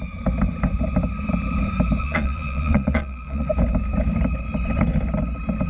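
Fire truck siren held at one steady high pitch over the rumble of the ladder truck's engine and road noise, with rattles and clicks from the moving cab.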